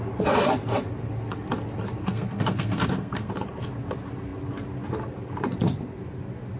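Small clicks and scrapes of metal parts being handled: a bolted steel clamp band being fitted around an angle grinder's spindle head. A short scraping rustle about half a second in is the loudest sound, followed by scattered light clicks and one sharper click near the end.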